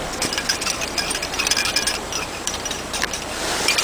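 Metal climbing gear, carabiners and quickdraws, clinking and jingling in irregular clusters of short, ringing clicks.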